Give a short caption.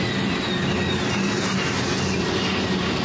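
Tank cars of a freight train rolling past, their wheels squealing in several high, slightly wavering tones over the steady rumble of the cars.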